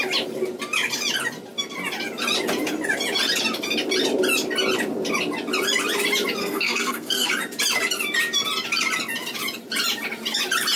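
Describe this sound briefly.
A woman talking continuously, her voice distorted so that the words cannot be made out.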